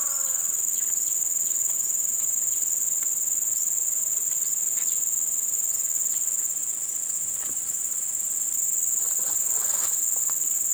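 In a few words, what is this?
insects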